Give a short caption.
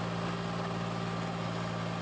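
Yanmar FX175 compact tractor's diesel engine running steadily at a constant speed, with a slight waver in pitch.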